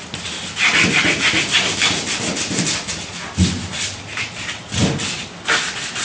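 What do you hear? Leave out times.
Truck bed floor being hand-sanded with a sanding pad: a steady, scratchy back-and-forth rubbing that stops briefly a few times.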